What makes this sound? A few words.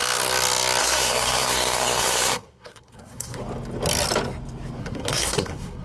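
impact wrench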